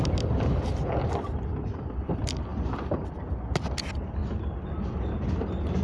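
Steady low rumble of riding along in a moving vehicle, with irregular sharp clicks and knocks throughout.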